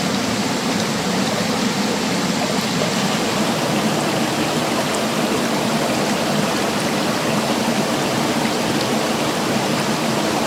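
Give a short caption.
A small rocky stream running, a steady rushing of water.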